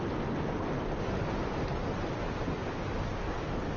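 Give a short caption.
Steady wash of sea surf, an even rushing noise with no distinct breakers standing out.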